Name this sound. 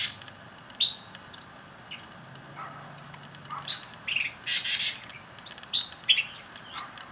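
wren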